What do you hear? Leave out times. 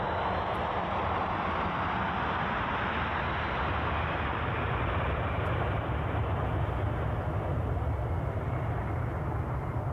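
Airbus A320 airliner's twin jet engines running loud and steady as it passes along the runway.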